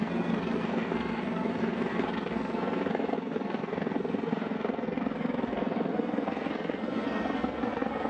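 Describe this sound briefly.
Bell 412 twin-engine helicopter with a four-blade main rotor flying overhead: a steady, loud drone of rotor and turbine.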